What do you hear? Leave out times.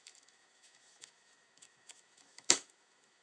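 Wire soap cutter slicing a loaf of cold-process soap into bars.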